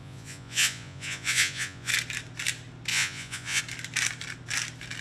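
Twist-top black peppercorn grinder being turned over food, giving a run of short gritty cracking bursts, a few a second, as the peppercorns are crushed; it starts about half a second in and stops just before the end.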